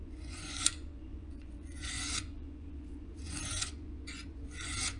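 Piston ring end being filed to open up its end gap, four slow rasping strokes about a second and a half apart. The gap measured too tight at 0.3 mm, so metal is being taken off the ring end.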